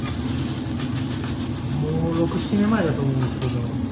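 Metal spatulas scraping and clicking on a steel teppanyaki griddle as fried rice is spread and turned, over a steady low hum. A person's voice cuts in briefly about halfway through.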